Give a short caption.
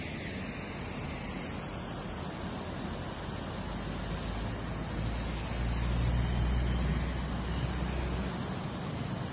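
Steady rushing of river water spilling over a low concrete weir, mixed with road traffic passing on the bridge.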